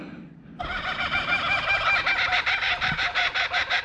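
A bird calling in a fast, even run of repeated pitched notes, about nine a second, starting abruptly about a second in.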